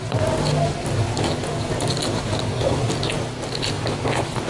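A person chewing a mouthful of fried noodles, with irregular wet mouth clicks and smacks.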